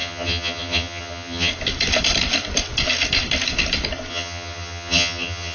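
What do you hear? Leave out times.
Typing on a computer keyboard.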